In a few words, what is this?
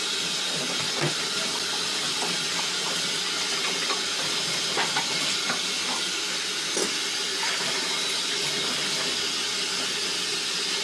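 water tap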